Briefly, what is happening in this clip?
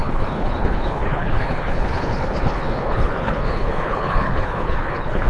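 Countryside ambience.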